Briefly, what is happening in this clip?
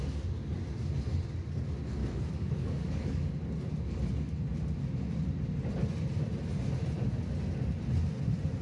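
Interior ride noise of a moving BKM 802E Belkommunmash electric transit vehicle: a steady low rumble from the running gear and road, with scattered brief rattles and clatters.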